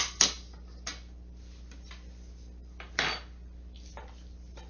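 Metal utensils clinking and scraping against a plate and a stainless steel pot as food is dished up. There are two sharp clinks right at the start, a lighter tap a second in, and a louder, longer scrape about three seconds in, then a few faint taps.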